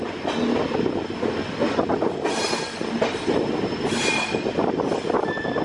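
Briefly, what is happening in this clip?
Passenger train rolling slowly along a curved track.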